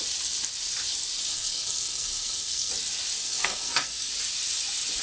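Unsalted butter melting and sizzling in a hot stainless steel skillet of oil and browned turkey drippings on a high gas flame: a steady high frying hiss, with two sharp pops a little over three and a half seconds in.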